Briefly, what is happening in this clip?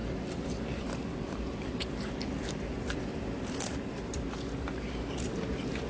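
A plastic fork clicking and scraping in a clear plastic salad bowl, with crunchy bites and chewing, over a steady low background rumble. The clicks are scattered.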